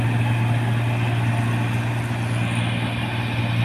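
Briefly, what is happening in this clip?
New Holland combine harvesters running steadily while harvesting rice.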